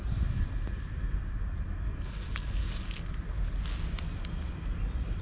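Wind buffeting the microphone: a low, uneven rumble, with a few faint ticks.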